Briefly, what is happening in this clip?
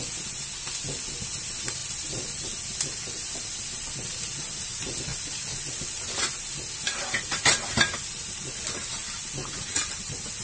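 Diced onion sizzling steadily as it fries in oil in a nonstick frying pan.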